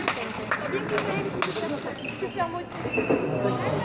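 Badminton rackets hitting a shuttlecock in a fast doubles exchange: four sharp hits, about one every half-second, in the first second and a half.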